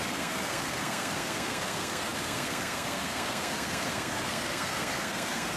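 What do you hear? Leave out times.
Emerald Creek Falls cascading over rock slabs: a steady, unbroken rush of falling water.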